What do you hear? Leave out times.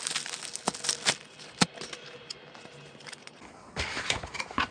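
Plastic postal bag crinkling and tearing as it is pulled open by hand.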